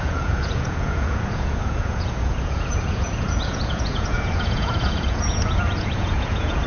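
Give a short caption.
Outdoor ambience: a steady low rumble with faint, scattered bird chirps and short calls.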